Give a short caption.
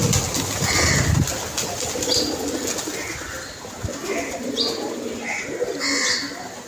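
A flock of domestic pigeons cooing, low rolling coos repeating and overlapping one another, with occasional wing flapping as birds move about.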